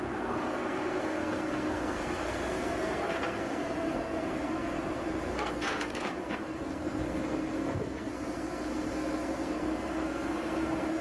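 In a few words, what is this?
excavator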